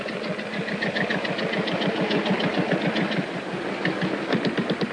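Single-cylinder trials motorcycle engine running at low revs, in slow, even exhaust beats of about eight a second that grow louder over the first second or so.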